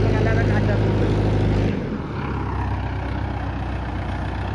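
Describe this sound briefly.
Mahindra 575 DI tractor's four-cylinder diesel engine idling.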